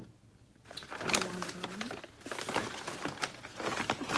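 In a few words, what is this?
plastic bag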